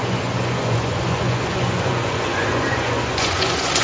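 Steady low hum and faint hiss of a gas burner heating a small pan of saffron milk. Near the end a louder sizzle of grated potato frying in ghee starts.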